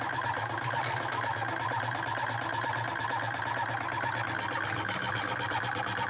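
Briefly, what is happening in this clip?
Silim 12-volt electric hopper-fed cigarette-rolling machine running steadily, its motor and tube-filling mechanism whirring without a break as it fills tubes with tobacco.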